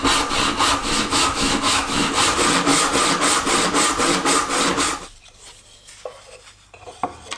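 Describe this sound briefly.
Hand saw cutting through a wooden board in rapid, even strokes.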